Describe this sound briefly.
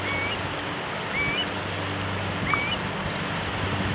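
Shallow incoming tide rippling over sand flats, a steady wash of water and wind.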